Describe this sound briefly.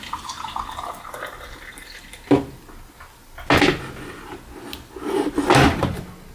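Kitchen sounds of instant coffee being made: scattered clinks and knocks of mugs and a spoon.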